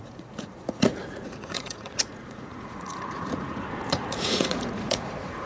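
An awning being handled and set up: a few sharp clicks and knocks of its poles and clips, the loudest about half a second in, with a brief rustle of fabric near the end.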